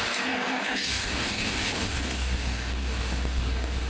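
A 408 cubic-inch Chrysler stroker V8, built from a 360 block and running stock exhaust manifolds, fires up about a second in and settles into a steady, loud low idle.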